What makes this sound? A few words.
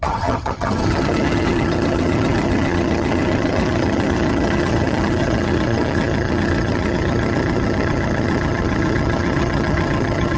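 diesel engine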